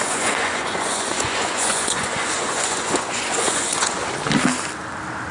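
A person walking through frost-covered grass and stubble, irregular footsteps and rustling of brush and clothing, with a louder knock about four seconds in.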